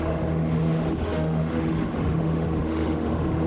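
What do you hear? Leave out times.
A small fishing boat's engine running steadily at an even pitch, with water and wind noise around it.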